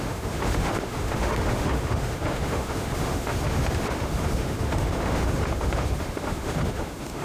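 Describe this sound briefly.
Storm wind battering a tent, heard from inside.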